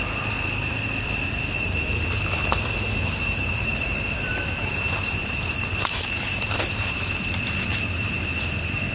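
Steady high-pitched insect drone holding one pitch over a low rumble, with a few soft clicks about two and a half, five and a half and six and a half seconds in.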